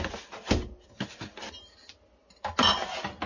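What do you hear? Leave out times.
Plastic and paper magazine file holders being handled and set down on a stone kitchen countertop: scattered knocks, taps and scrapes in irregular clusters, over a faint steady hum.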